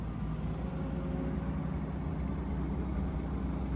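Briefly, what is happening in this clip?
Komatsu PC200 hydraulic excavator's diesel engine running under working load. Its steady low drone carries higher tones that come and go as the hydraulics work.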